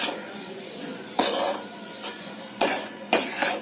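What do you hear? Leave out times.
Flat steel spatula scraping and knocking against a metal kadai while mixing coarse-ground gram flour with ghee in the unlit pan.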